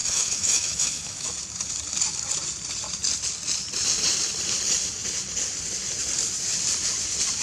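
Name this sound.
cicadas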